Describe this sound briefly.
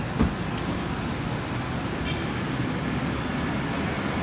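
Steady road-traffic noise.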